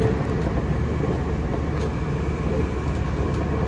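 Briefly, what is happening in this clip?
Steady low rumble of a Puyuma Express TEMU2000 tilting electric train running along the line, heard from inside a passenger car: wheels on the rails and the car's running noise.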